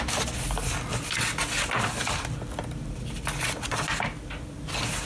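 Paper pages of a printed instruction booklet being turned and smoothed flat by hand: a few short, soft rustles and flicks.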